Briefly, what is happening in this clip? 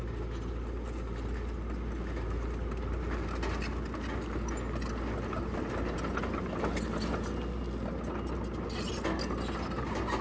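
Komatsu crawler bulldozer's diesel engine running steadily under load as its blade and tracks push broken stone.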